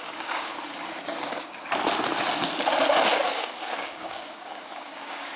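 Mountain bike riding by on a dry, leaf-covered dirt trail: tyres crackling and rustling through the leaves, building to a loud pass about one and a half to three and a half seconds in, then fading as the bike moves away.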